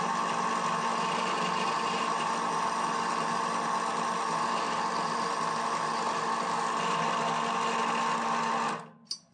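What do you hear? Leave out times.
Drill press running and boring a hole through a flat metal knife part: a steady motor hum with fixed tones.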